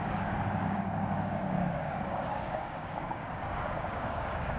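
Jet airliner's engines heard across the airfield as a steady rumble while it rolls out on the runway just after touchdown; a deeper part of the rumble fades about one and a half seconds in.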